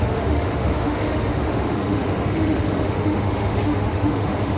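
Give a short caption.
Interior of an MTR M-Train electric metro car running along the line: a steady low rumble of wheels and running noise.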